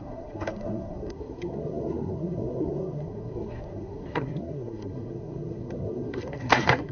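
Plywood floor panels knocking against each other and the car body as they are lifted out of a small car's cargo area: a few sharp knocks, the loudest a double knock near the end, over a steady low rumble.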